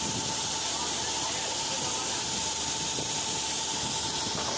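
Steady loud hiss with a thin, steady high whine running through it, from the underwater-walk boat's air supply pumping air down to the walkers' helmets, with the air bubbling up at the surface.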